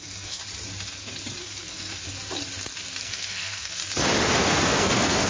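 Sliced onion and potatoes sizzling as they fry in hot mustard oil. About three and a half seconds in, the sizzle suddenly becomes much louder.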